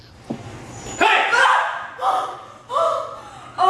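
A dog barking four times, about once a second.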